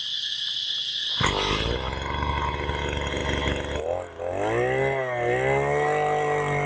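Oshima 2P earth auger's 49.9 cc single-cylinder two-stroke engine running. Its speed rises sharply about one and a half seconds in. From about halfway its pitch wavers and sags as the auger bit bores into the ground under load.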